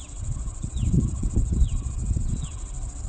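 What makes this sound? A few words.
insects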